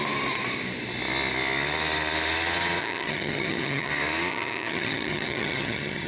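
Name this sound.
motorcycle engine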